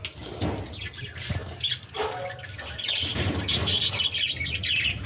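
Pet budgerigars chattering and chirping, with wings flapping; the chatter grows busier and louder about two and a half seconds in.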